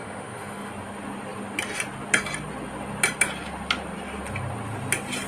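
Metal fork clinking and scraping against a ceramic plate while gathering noodles: a string of sharp clinks starting about one and a half seconds in, over a faint steady hum.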